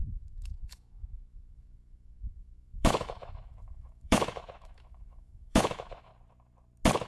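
Four 9mm pistol shots about a second and a half apart, each trailing off briefly.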